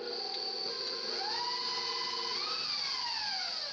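Electric stand mixer with a wire whisk running on high speed, whipping heavy cream with sweetened condensed milk. It gives a steady motor whine that starts abruptly, with one pitch rising and then falling, and fades away near the end.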